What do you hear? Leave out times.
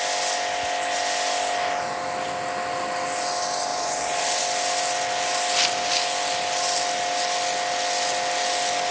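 Electric pressure washer running with a steady motor-pump hum while its high-pressure jet hisses against wet concrete. The spray hiss rises and falls as the lance is swept across the floor.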